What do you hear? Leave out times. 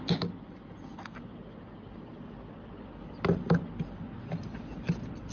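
Silver bangles clinking lightly against each other and the jewellery box as they are handled and lifted out: scattered sharp clicks.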